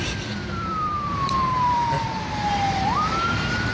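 A siren wailing: one long tone that slowly falls in pitch, then swings quickly back up about three seconds in and holds.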